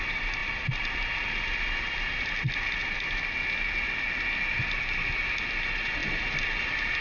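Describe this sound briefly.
Underwater ambience heard through a camera housing: a steady hiss.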